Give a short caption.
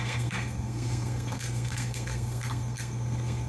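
A kitten scrabbling in a cardboard box.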